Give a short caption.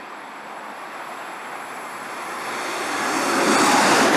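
CrossCountry Voyager diesel multiple unit coming through at speed.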